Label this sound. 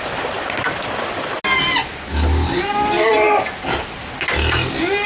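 animal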